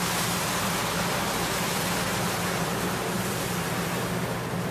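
Water poured onto a hot steel flat-top griddle, boiling and sizzling into steam as it spreads over the grill cleaner and burnt grease. The hiss is loudest about half a second in and eases slightly, over a steady low hum.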